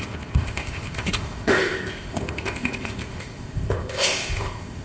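Scattered light clicks and taps of small objects being handled, with sharp clacks about one and a half seconds in and again near the end.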